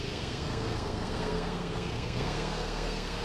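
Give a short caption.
Off-road side-by-side buggy engine running under load, its note rising and falling repeatedly as the throttle is worked over rough ground.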